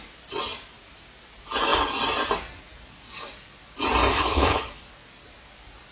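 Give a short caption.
A man slurping thick instant ramyeon noodles.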